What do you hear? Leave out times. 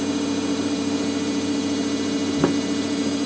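A steady, even hum.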